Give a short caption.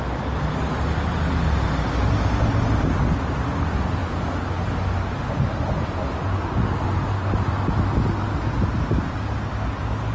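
City street traffic: cars driving past on a multi-lane road.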